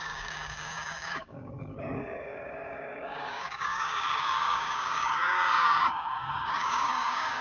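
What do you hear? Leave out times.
Tasmanian devils giving the devil screech, a loud guttural screech and growl, as two devils face off.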